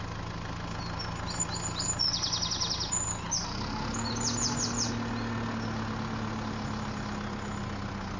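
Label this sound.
bird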